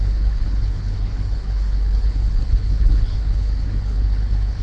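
Steady low rumble of engine and road noise from a songthaew, a pickup truck converted into a shared bus, heard from on board as it drives along.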